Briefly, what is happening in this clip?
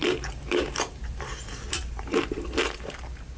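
Close-miked mouth sounds of eating chocolate-coated ice cream bars: crisp crunching and crackling of the coating with wet chewing in between.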